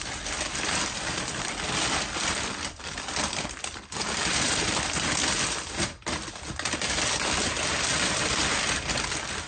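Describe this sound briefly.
Plastic mailer bag crinkling as it is handled and opened.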